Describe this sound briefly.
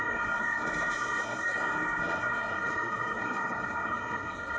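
Two-tone emergency-vehicle siren, alternating steadily between a high and a low note.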